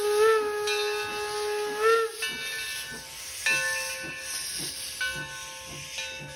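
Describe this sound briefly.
0-6-4T Torch Lake steam locomotive's chime whistle sounding a series of blasts, the first two long and the rest shorter, over a steady hiss of escaping steam.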